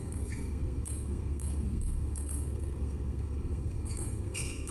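Table tennis balls clicking off bats and tables, sharp irregular clicks one to three a second that come thicker near the end, over a steady low rumble.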